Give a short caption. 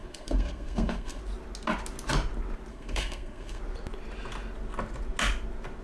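Irregular clicks and knocks of PC hardware being handled on a wooden test bench: a graphics card set into its motherboard slot and power cable plugs pushed into their sockets.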